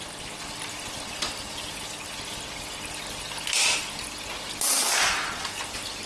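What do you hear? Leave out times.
Aquarium water trickling and splashing, with clusters of crackly splashes.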